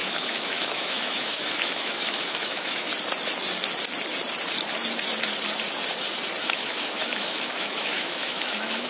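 River snails, greens and tomato sizzling in an aluminium pan over an open fire: a steady hiss with small scattered crackles.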